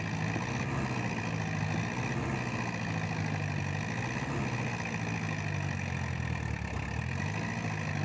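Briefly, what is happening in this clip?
Two diesel tractor engines, a Sonalika DI 60 and a Swaraj 855, running steadily under load as they strain against each other on a chain. Their low engine notes waver slowly and regularly up and down against each other.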